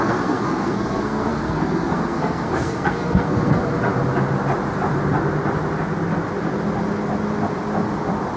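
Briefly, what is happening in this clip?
Steam locomotive working slowly past.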